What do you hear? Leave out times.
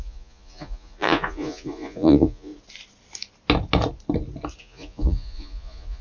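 A rusted nut being worked loose from a cast metal lamp housing with tongue-and-groove pliers: a string of short creaks, clicks and scrapes from the seized threads and the pliers' jaws.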